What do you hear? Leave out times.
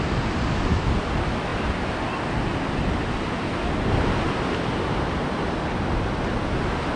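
Steady rushing of water pouring through a dam in strong flow, mixed with rain and wind buffeting the microphone.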